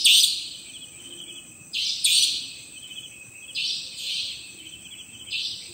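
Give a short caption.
Savanna nightjar calling.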